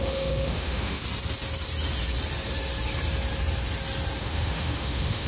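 Portable lightweight electric wheelchair driving forward across a tiled floor: its drive motors and wheels running with a steady mechanical whirr.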